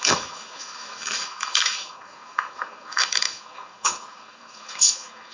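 Kittens' claws and paws scratching and scuffing on the mesh fabric of a pet bed as they play-wrestle: a string of short, scratchy rustles at uneven intervals, the loudest just before two seconds in.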